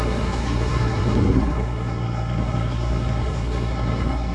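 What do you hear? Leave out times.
Fishing boat engines running.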